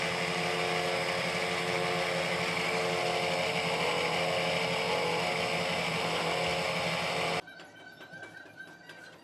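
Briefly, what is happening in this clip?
Electric motor spinning a shaft-mounted sanding disc, running steadily with several steady tones, while a carved wooden piece is pressed against it in short bouts of sanding.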